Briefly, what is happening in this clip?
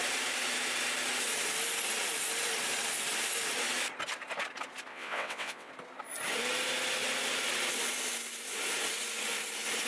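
Steel kitchen knife being ground on a running belt grinder: a loud, steady hiss of the blade against the abrasive belt, over the steady hum of the grinder's motor.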